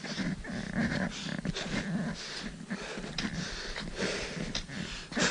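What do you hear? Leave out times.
Footsteps crunching in packed snow, with heavy, throaty breathing close to the microphone.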